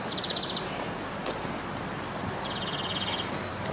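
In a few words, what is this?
bird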